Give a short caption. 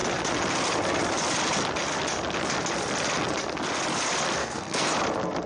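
Wire shopping cart rolling over asphalt, its metal basket and wheels rattling loudly and continuously.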